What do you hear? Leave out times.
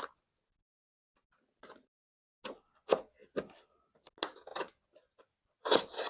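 Hobby knife trimming masking tape along a plastic chassis edge.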